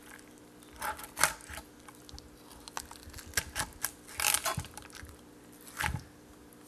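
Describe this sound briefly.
Knife filleting a lionfish on a wooden cutting board: a string of short scraping, crackling strokes as the blade cuts along the scaly skin and the fillet is lifted away, over a faint steady hum.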